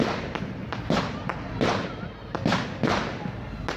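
Low-bang fireworks going off close by: a rapid run of sharp pops, about three a second, each trailing a short hiss as the effects burst.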